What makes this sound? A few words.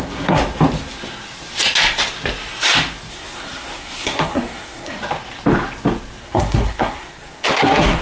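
car fender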